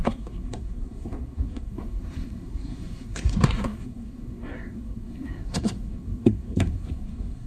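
Scattered soft taps, scratches and a few louder knocks from a Siamese cat's paws and claws on a carpeted cat tree as she plays.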